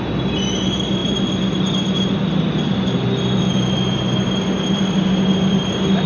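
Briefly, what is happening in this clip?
Passenger train coaches rolling slowly along the platform, steel wheels squealing in high tones that come and go over a steady rumble, as the train slows nearly to a stop.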